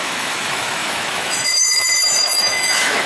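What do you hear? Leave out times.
Steady hiss of heavy rain.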